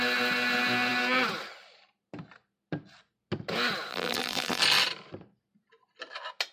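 Hand-held immersion blender pulsed twice in a stainless steel bowl of heavy whipping cream and chocolate milk powder, each burst about two seconds long. The first is a steady motor whine that drops in pitch as it stops; the second sounds busier and brighter. A few light clicks come between and after the bursts.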